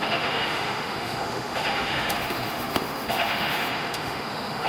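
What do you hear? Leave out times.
Insects calling in the trees.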